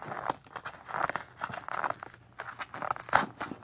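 Cardboard flaps of a tightly packed penny box being pried open by hand: irregular scraping, crinkling and small tearing of the cardboard, with a sharper crack a little after three seconds in.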